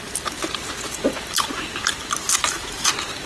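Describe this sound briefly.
Close-up eating sounds of a person chewing a burger and fries: soft chewing and mouth sounds broken by many sharp, irregular clicks and smacks.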